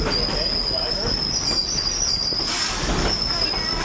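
Steel wheels of a narrow-gauge steam train squealing against the rails as it rolls along: a high, steady squeal that wavers slightly in pitch, over the running rumble of the train.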